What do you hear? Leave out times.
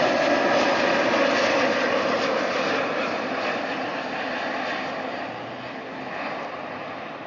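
Airbus A321neo's Pratt & Whitney PW1133G geared turbofans on landing approach, flying past.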